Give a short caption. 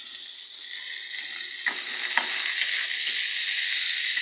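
Sliced tomatoes, onion and garlic sautéing in oil in an aluminium frying pan.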